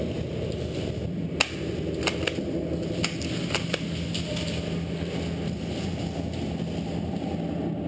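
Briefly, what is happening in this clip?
Steady loud low hum and rumble inside a large warehouse-style indoor airsoft arena.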